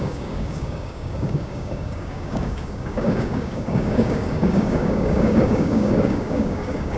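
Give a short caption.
Steady low rumble of an Alstom X'Trapolis electric train running between stations, heard from on board: wheels on rail and running gear.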